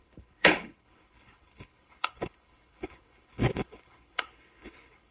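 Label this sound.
remote control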